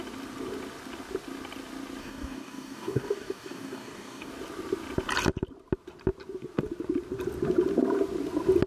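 Underwater sound heard through a camera's waterproof housing: muffled water movement with a steady low drone and bubbling. About five seconds in, the hiss drops away suddenly and a run of sharp clicks and knocks follows, with denser bubbling near the end.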